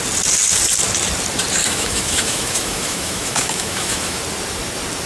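Scattered crackles and pops from a bed of coals under a skillet of heating oil on a grill grate, densest about half a second in, with a sharper tick about three and a half seconds in, over a steady faint hiss.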